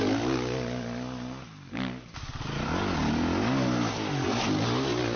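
Sherco 450 SEF-R dirt bike's four-stroke single-cylinder engine revving up and down under the throttle while riding off-road. The engine sound drops off briefly about two seconds in, then the revving picks up again.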